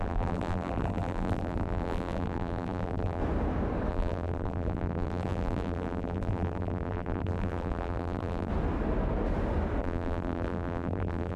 Unterbilk, Düsseldorf, Deutschland - Düsseldorf, Zollhof 11
Inside the wide, high and open, glass, steel and stone architecture. The ventilation, voices and the reverbing sounds of steps and doors in the central hall of the building.
This recording is part of the exhibition project - sonic states
This recording is part of the exhibition project - sonic states
soundmap nrw - sonic states, social ambiences, art places and topographic field recordings